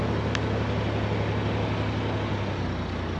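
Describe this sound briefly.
Narrowboat's diesel engine running steadily.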